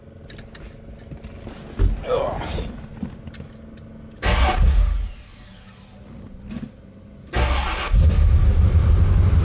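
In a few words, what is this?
car engine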